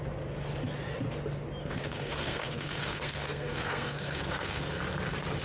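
Plastic packaging wrap being handled and pulled apart, rustling irregularly from about one and a half seconds in, after a couple of soft knocks.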